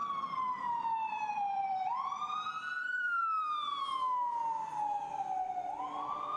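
A siren-like wailing tone with overtones: it slides slowly down in pitch for about two seconds, jumps back up within a second, slides down again, and swings up once more near the end. Low steady tones come in under it near the end.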